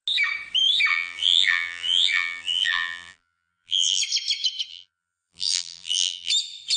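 Harpy eagle calling: first a series of about five loud cries that each slide down in pitch. After a short gap comes a quick run of higher notes, then a few more cries near the end.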